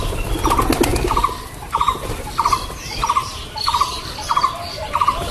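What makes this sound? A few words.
pigeon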